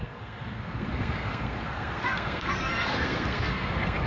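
Distant shouts of soccer players calling across the field, a few short calls starting about halfway through, over a low rumble of wind on the microphone.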